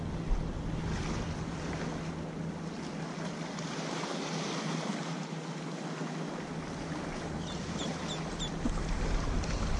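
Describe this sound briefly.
Wind buffeting the microphone over small waves lapping on a sandy shoreline, a steady rush of noise.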